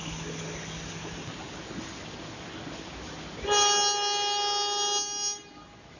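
Train horn sounding one steady-pitched blast of about a second and a half, starting about three and a half seconds in and cutting off sharply. Under it is the steady low rumble of the station and the standing train.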